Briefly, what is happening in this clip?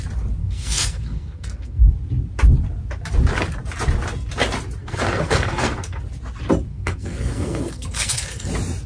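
Short, hissy puffs of breath blowing small flakes off a palm onto an epoxy tabletop, several times.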